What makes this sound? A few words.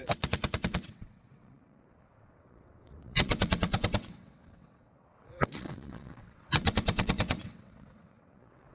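machine gun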